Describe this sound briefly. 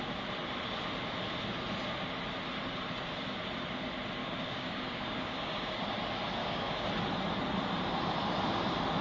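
A car driving along a road, heard from inside.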